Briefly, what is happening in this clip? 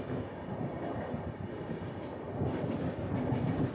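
Indian Railways express train running at speed, heard from aboard: a steady rumble with the clickety-clack of steel wheels striking the rail joints.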